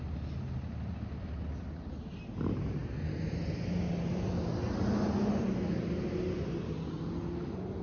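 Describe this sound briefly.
City street traffic.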